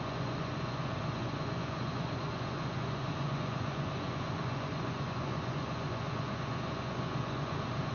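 The boat's engine running steadily: a constant low drone with faint steady higher tones above it.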